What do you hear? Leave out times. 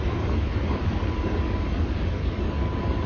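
Keikyu 600 series electric train with Toyo GTO-VVVF drive running at speed, heard from inside the car: a steady rumble of wheels on rail with a thin whine holding one pitch throughout.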